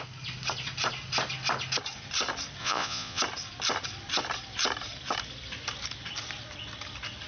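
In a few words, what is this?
cleaver chopping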